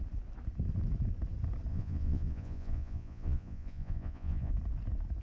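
Wind buffeting a helmet-mounted action camera's microphone during a fast mountain bike descent, with a low rumble and an irregular rattle from the bike running over rough, leaf-covered dirt trail.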